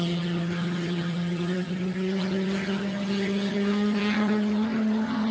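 A Wankel rotary engine running at high revs, a steady loud note that rises slowly in pitch; it starts abruptly and cuts off suddenly near the end.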